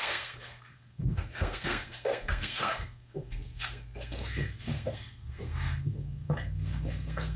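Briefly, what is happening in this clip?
Steel notched trowel scraping and smearing tile adhesive across a plaster wall in irregular strokes, some short and some drawn out, over a faint steady low hum.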